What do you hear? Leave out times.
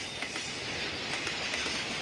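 Container freight train of Koki 104 and Koki 107 flat wagons running past at speed.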